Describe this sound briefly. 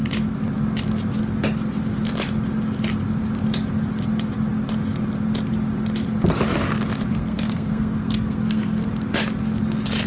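Hands crushing and crumbling hard blocks of fresh gym chalk, with dense crackling and snapping as the pieces break and grind against each other.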